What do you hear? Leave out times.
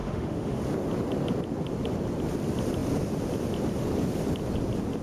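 Wind buffeting the camera microphone on a moving boat: a loud, steady rushing that swells and dips in gusts.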